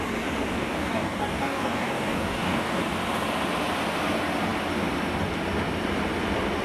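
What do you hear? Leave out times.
A passenger multiple-unit train running past close alongside the platform.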